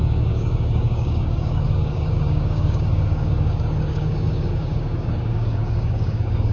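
A motor vehicle engine running steadily nearby: an even, low rumble that neither rises nor falls.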